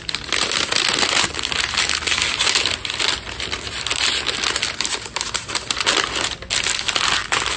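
Pink butcher paper crinkling and rustling in a busy run of sharp crackles as hands fold and wrap it around a cooked tri-tip roast.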